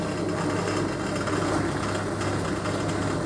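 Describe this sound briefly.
Hoover W3590 single-tub washing machine running its wash: the motor hums steadily while the hot water and whites churn in the tub.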